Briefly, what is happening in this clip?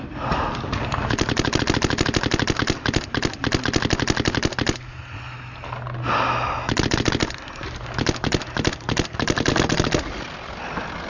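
Paintball marker firing rapid strings of shots, each string a fast, even rattle of pops, in several bursts with pauses between them.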